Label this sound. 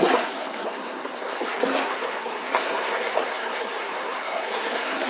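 water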